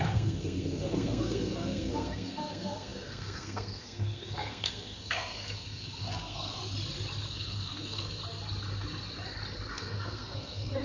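Flour-coated chicken pieces deep-frying in a wok of hot oil, sizzling steadily, with two sharp clicks about four and a half seconds in.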